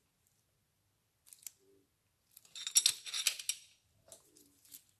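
Metal hand tools clinking: a short, loud jangling rattle about three seconds in, with a few light clicks before and after it.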